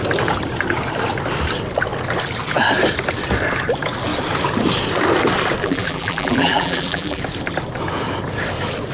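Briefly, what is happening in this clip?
Water lapping and trickling against a small boat's hull, with a handful of brief louder splashes spread through.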